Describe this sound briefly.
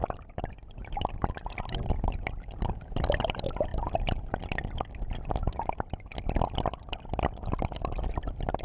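Water poured over gravel in a classifier sieve.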